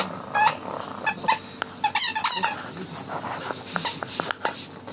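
A plush squeaky toy squeaking again and again as an English bulldog chews and presses it in its mouth, with a rapid burst of squeaks about two seconds in.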